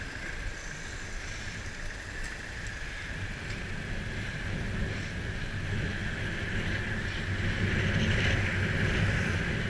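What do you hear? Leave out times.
Road traffic passing a moving bicycle.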